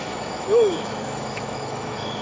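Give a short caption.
Steady, high-pitched chorus of crickets and other insects in a summer field.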